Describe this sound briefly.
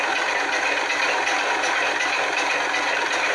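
DCC sound decoder in a model Class 27 diesel playing the locomotive's Sulzer six-cylinder engine idling steadily, through a small on-board speaker, so it sounds thin with almost no bass.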